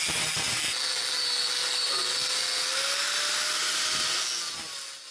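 Angle grinder grinding out a spot weld on the sheet-steel windshield frame of a truck cab, running steadily under load, then fading out near the end.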